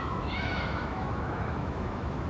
Contención Island Day 21 inner northwest - Walking to the sounds of Contención Island Day 21 Monday January 25th
The Poplars High Street Causey Street Gordon Avenue Hawthorn Road Linden Road
Stand in the grounds of All Saints Church
It is playtime at the nearby school
An insect hotel
six Jackdaws
one black-headed and two herring gulls
one tit
A few people pass
It is windier than on previous days
though still cold
25 January, 10:33